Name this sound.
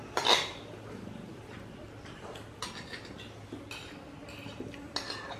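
cutlery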